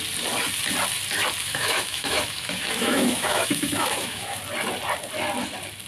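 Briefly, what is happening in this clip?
Ground chili and shallot paste sizzling in hot oil in a nonstick wok, with repeated irregular scraping strokes of a spatula stirring it.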